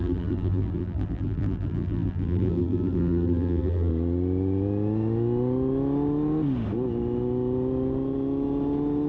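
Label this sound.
motorcycle exhaust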